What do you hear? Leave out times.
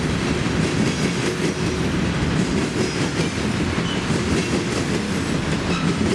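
Freight train of tank cars rolling past close by: a steady, loud rolling noise of steel wheels on rail.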